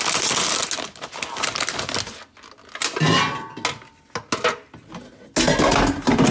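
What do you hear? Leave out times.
A plastic snack bag is crinkled and torn open and handled against a plastic tray, with several sharp clicks and clatters.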